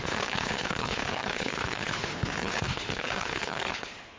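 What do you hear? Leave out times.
A 500-gram Winda Zombie Driver fireworks cake firing: sharp reports and aerial breaks, with a long loud stretch of shots and hiss in the first part.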